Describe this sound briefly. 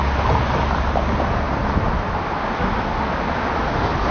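City street traffic.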